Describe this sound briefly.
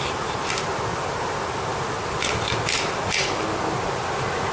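Potato being grated on a handheld stainless-steel grater.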